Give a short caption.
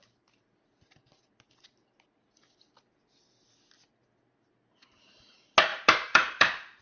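Trading cards being handled and flipped through by hand: soft rustles, slides and light clicks of chrome cards against one another, over a faint steady hum.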